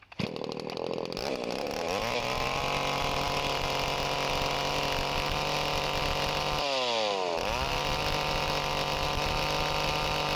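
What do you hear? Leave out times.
Makita 28cc top-handle chainsaw's two-stroke engine on a test run.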